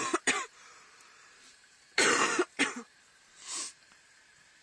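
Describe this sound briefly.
A person coughing close to the microphone.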